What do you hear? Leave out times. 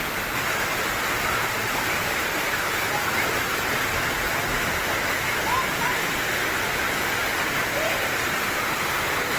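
Floodwater surging down a street, a steady turbulent rush of water.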